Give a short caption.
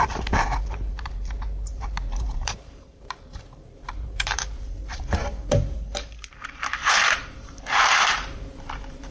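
Soldering iron work on a motherboard while its electrolytic capacitors are desoldered.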